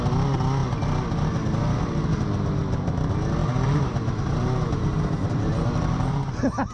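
Snowmobile engine running at low speed, its note wavering up and down as the throttle is worked; near the end the engine note changes and drops.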